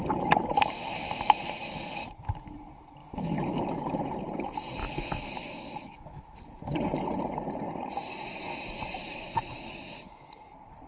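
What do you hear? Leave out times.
Scuba diver breathing on a regulator underwater.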